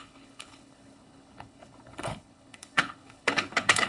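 Light plastic clicks and clacks of a Fargo HDP film cassette being handled and slid into the card printer, scattered at first with a quick run of clatter near the end. A faint steady hum sits underneath.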